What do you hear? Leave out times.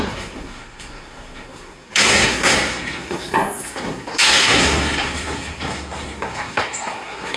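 Six loud, heavy bangs on a door at uneven intervals, each ringing out briefly before the next.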